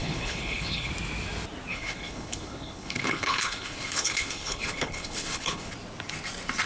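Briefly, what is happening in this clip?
Metal clinks and clanks as locking pliers grip and work a rusted muffler on the exhaust port of a 1974 Briggs & Stratton 3HP engine.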